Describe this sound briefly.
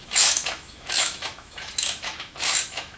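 Hand socket ratchet clicking as bolts are tightened into a steel rack bracket.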